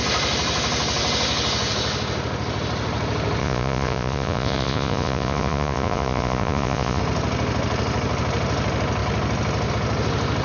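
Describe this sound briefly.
Homemade circular table saw driven by a small stationary engine, the engine running steadily while the spinning blade rips wooden planks lengthwise.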